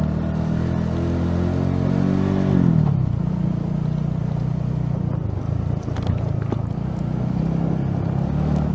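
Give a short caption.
Honda CB150R's single-cylinder engine running under way.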